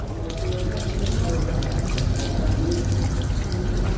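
Water running from a pull-out faucet spray hose over a freshly shaved head and splashing into a sink basin, steady throughout with small splashes.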